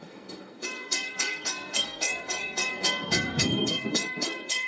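A railroad bell ringing steadily, about three strikes a second, each strike leaving a ringing tone; it starts just under a second in. A low rumble swells briefly underneath midway.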